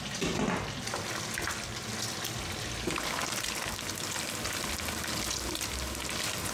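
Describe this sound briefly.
Chopped bacon frying in its own rendered fat, a steady sizzle with many sharp pops and crackles, while a wooden spoon stirs and knocks against the pan.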